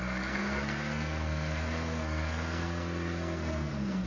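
Fishing bangka's 4DR30 inboard diesel engine being revved. It climbs in pitch over the first second, holds the higher speed for a couple of seconds, then drops back toward idle near the end.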